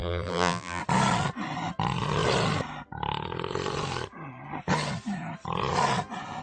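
Leopard calling: a series of loud, rough calls, about one a second.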